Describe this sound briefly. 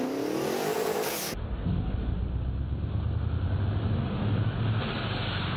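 Sand rail's high-horsepower twin-turbo racing engine running hard as the car drives over the dunes, heard from inside the cockpit.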